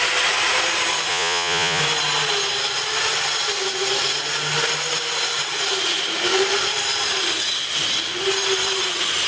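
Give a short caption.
Angle grinder switched on and cutting a slot into a concrete wall: a loud, steady grinding whine whose pitch repeatedly sags and recovers as the disc bites into the concrete.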